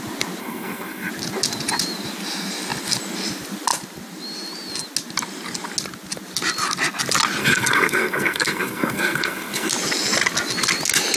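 A German Shepherd-type dog panting, with scattered sharp clicks and cracks from the small stick it is playing with; the clicks come thicker in the second half.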